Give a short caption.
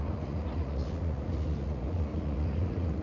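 The pack of NASCAR Cup cars running at speed, heard as a steady low drone of many V8 engines blended together.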